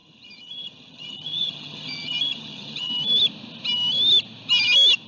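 Bald eagle calling: a series of high, whistled piping notes that step upward in pitch in short phrases, growing louder and loudest about four and a half seconds in, over a low steady rush.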